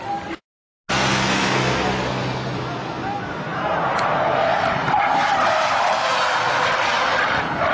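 Car drifting: engine running hard and tyres squealing and skidding on asphalt, the squeal growing stronger and wavering in pitch from about halfway on. The sound drops out completely for half a second about a second in.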